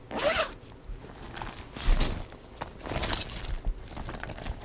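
Zipper on a small nylon pouch pulled open, then rustling and clunks as a plastic zip bag of small gear is tipped out onto a blanket, with a soft thump about two seconds in.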